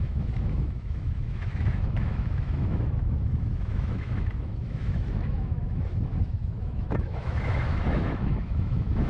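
Wind buffeting the microphone of a camera worn by a skier going downhill, over the hiss and scrape of skis carving on groomed snow that swells with the turns. A single sharp click about six and a half seconds in.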